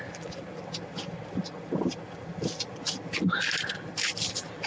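Fingers pressing and rubbing a damp paper transfer down onto a sheet of paper: faint scattered rustles and scratchy ticks with a few soft taps, busier near the end.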